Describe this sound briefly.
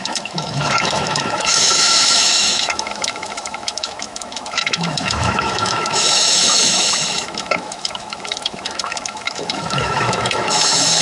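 Scuba diver breathing through a regulator underwater: a quieter drawn inhale.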